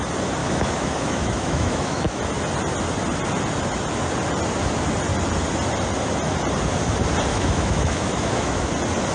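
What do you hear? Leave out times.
Hurricane-force wind and driving rain.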